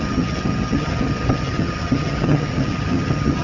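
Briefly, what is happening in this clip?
Ultimaker 3D printer printing.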